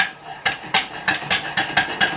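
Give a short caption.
Small model showman's steam engine running on compressed air, with a rapid, even clicking from the ratchet of its mechanical lubricator.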